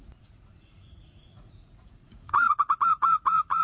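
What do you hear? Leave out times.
Zebra dove (local perkutut) singing.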